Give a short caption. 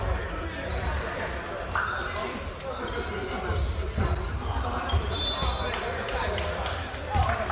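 Indistinct voices of volleyball players talking and calling to each other in a large sports hall, with a volleyball bouncing on the wooden court floor now and then.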